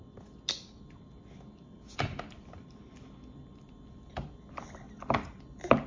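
Hands knocking and slapping on a plastic high-chair tray while grabbing mashed blueberry pancake: about five sharp knocks spread out, the loudest near the end.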